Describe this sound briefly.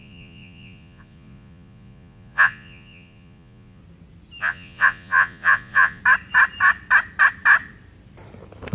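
A turkey call yelping like a hen turkey: a few single yelps.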